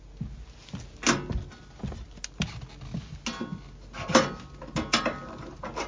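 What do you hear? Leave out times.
Irregular clicks, knocks and rustles of hand tools and sheet-metal parts being handled as an old Rheem gas furnace is taken apart.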